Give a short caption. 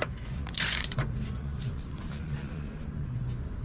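Hand ratchet clicking in a few short bursts as it turns the oil filter housing cap tool, snugging the cap on by hand. A steady low hum runs underneath.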